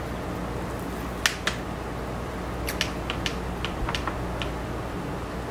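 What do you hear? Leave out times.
Fried chicken being pulled apart by hand over aluminium foil and eaten.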